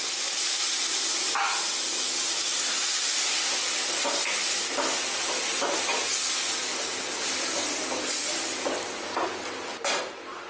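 Onion-tomato masala with fresh curd in it sizzling in hot oil in a steel pan, while a spatula scrapes and stirs it in short strokes. The sizzle dies down sharply about nine and a half seconds in, and a glass lid clinks onto the pan near the end.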